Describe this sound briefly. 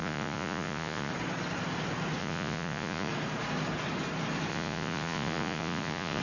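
Peanut chopping machine and its vibrating screen running: a steady machine hum under a constant rushing rattle of chopped peanuts shaking across the screen.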